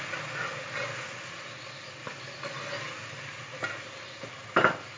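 Onion-tomato masala with spices sizzling in oil in an aluminium pot while a wooden spatula stirs and scrapes through it, with one sharper knock about five seconds in.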